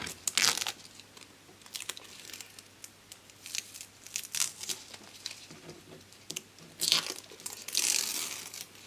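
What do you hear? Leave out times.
Masking tape strips being peeled off the edges of a spray-painted heating-bed panel, in a series of short, irregular rips.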